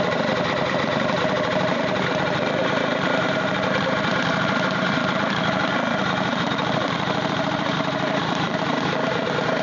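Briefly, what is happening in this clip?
Mini bike's built small engine idling at a steady pitch.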